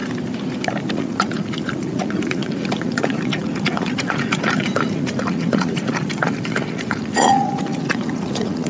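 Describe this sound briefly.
German shepherd mix licking and lapping the last of his food out of a glass bowl: a busy run of small wet clicks and slurps.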